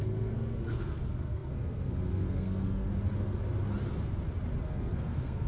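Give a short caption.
Turbocharged Volkswagen four-cylinder with its exhaust cutout open after the downpipe, heard from inside the cabin.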